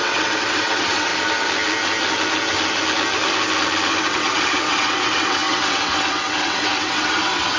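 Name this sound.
angle grinder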